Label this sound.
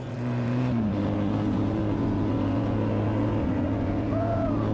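motorcycle engine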